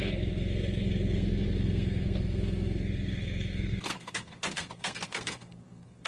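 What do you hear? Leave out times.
Motorcycle engine running steadily.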